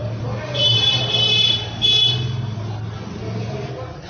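A vehicle horn honks twice: a honk of about a second, then a shorter one, over a steady low hum.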